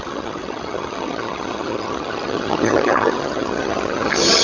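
Steady rush of river current, with a few faint taps about three seconds in and a brief louder hiss just before the end.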